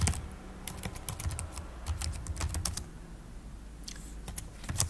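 Typing on a computer keyboard: a run of faint key clicks, a pause of about a second, then a few more keystrokes.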